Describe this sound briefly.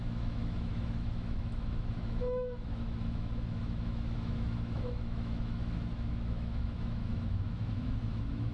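Running sound inside the motor car of a JR 103 series electric train: a steady low rumble and hum from the traction motors and the wheels on the rails.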